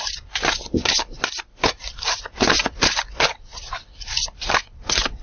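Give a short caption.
A tarot deck shuffled in the hands.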